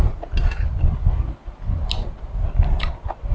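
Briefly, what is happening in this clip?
A person eating soup with a metal spoon: chewing and sipping.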